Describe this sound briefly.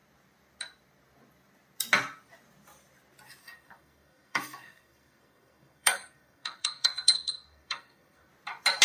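A metal spoon clinks against glass shot glasses and a steel bowl while thick cream is scooped and spooned in. The taps are sharp and scattered, some with a short ring.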